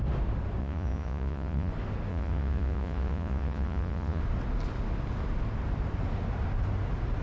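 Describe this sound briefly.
City street traffic.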